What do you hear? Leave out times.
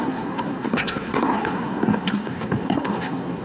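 Tennis rally.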